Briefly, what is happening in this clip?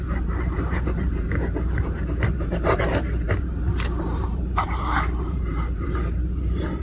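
Fountain pen flex nib scratching faintly across paper in many short strokes while writing cursive, over a steady low hum.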